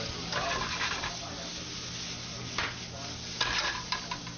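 Chopped lobster meat sizzling as it sautés in a frying pan, with scattered short clicks and scrapes from the pan being worked. A steady low hum runs underneath.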